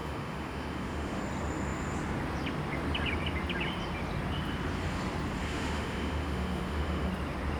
Taomi Ln., Puli Township - Bird calls
Bird calls, Frogs chirping, In the parking lot, Sound of insects
Zoom H2n MS+XY